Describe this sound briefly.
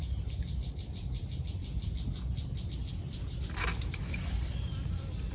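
Outdoor countryside ambience.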